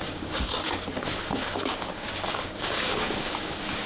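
Cardboard box being opened and moved by hand: flaps rustling and scraping, with a few knocks as the box is handled and set down.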